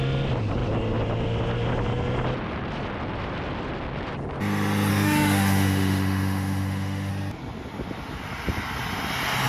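Kawasaki Z900RS inline-four engine running at a steady speed, in several short clips that cut abruptly about 2, 4 and 7 seconds in; after the last cut the engine is quieter under a rushing, wind-like noise.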